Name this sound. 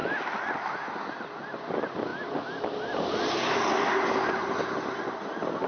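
siren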